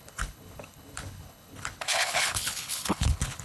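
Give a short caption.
Paper stickers being peeled off their backing sheets, a rasping tear-like sound in several stretches, with light taps and rustles as the stickers are pressed down with tweezers and the sticker sheets are handled.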